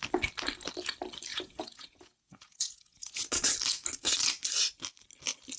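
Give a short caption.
Close-miked chewing and crunching of a spicy steamed octopus, abalone and bean sprout dish. The irregular wet chews and crisp crunches are broken by a few brief silences.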